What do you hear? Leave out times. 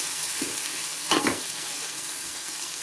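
Chopped onion, tomato and green chillies sizzling in oil in a hammered aluminium kadai while a metal spatula scrapes and knocks against the pan as they are stirred: the tomato is being sautéed until soft.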